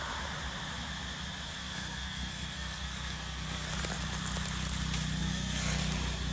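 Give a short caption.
Outdoor ambience.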